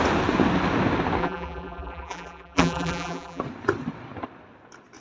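Fireworks display: loud shell bursts crackling and reverberating as they die away over the first two seconds. Another sharp bang comes a little under three seconds in, followed by scattered pops.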